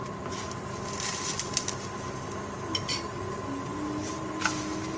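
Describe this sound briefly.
A metal spoon lightly scraping and clicking against a flatbread and a nonstick frying pan as a water-and-oil mixture is spread over the bread. There are several sharp clicks.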